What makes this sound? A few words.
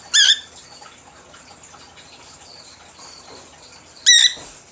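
cockatiel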